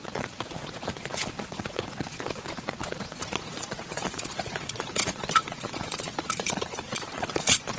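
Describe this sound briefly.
Eggs frying in a steel skillet over a wood fire: a steady sizzle, with frequent crackles and pops from the burning logs.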